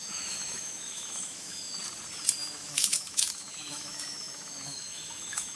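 Tropical forest ambience: a steady high-pitched insect drone with short falling chirps over it, and a quick cluster of sharp clicks about halfway through.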